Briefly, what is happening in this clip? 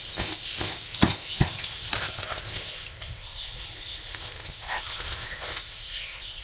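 Chickens clucking and small birds chirping.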